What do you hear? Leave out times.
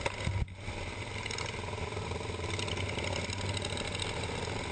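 Racing riding lawn mower engine running hard, its pitch sliding down and back up as it slows for a turn and accelerates again.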